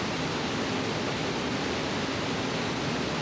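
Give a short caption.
Steady rush of flowing river water, an even hiss that does not change.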